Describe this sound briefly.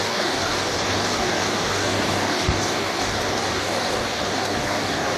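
A running refrigeration unit gives a steady electric hum under an even, rain-like rushing hiss.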